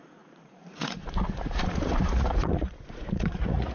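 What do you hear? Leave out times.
An airsoft player moving fast close to the microphone.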